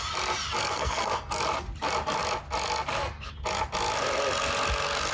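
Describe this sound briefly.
Power drill driving screws into wooden fence rails, run in several spells with short stops between; each spell starts with the motor's whine rising in pitch.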